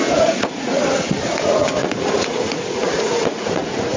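Firecrackers going off at irregular intervals, about nine sharp bangs in four seconds, over the steady noise of a football crowd celebrating a championship.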